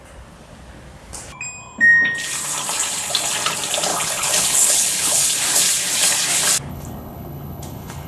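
Water running from a kitchen tap into the sink for about five seconds, starting and stopping abruptly as the tap is turned on and off.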